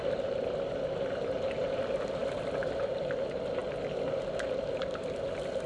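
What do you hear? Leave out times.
Battered chicken pieces deep-frying in a wok of hot oil, a steady sizzle and bubbling over a constant low roar.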